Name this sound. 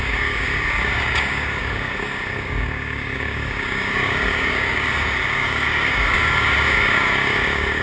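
motor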